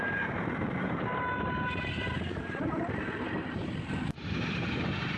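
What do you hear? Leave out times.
Wind rushing over the microphone of a moving motor scooter, with the scooter's engine and tyres running steadily underneath.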